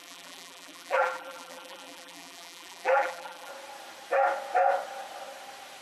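Belgian Malinois barking: four single barks a second or two apart, the last two in quick succession, each ringing on briefly with an echo.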